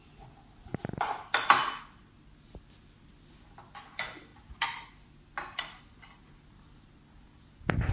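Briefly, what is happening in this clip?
A knife cutting limes on a plastic cutting board: short, scattered knocks and scrapes.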